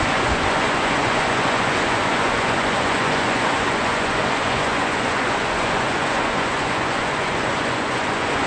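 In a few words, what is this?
rain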